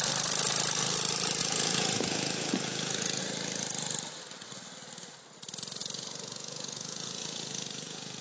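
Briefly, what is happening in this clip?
A go-kart's small engine running as it drives across a grass field.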